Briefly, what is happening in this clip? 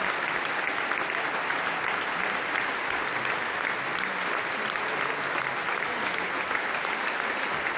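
Long ovation from a packed parliamentary chamber: dense, steady applause from hundreds of people clapping at once, with a few voices audible through it.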